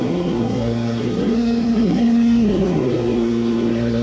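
Motors and propellers of an iFlight Chimera 4 FPV quadcopter whining in flight, the pitch gliding up and down as the throttle changes.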